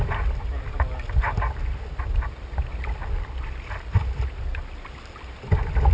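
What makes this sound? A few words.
kayak on water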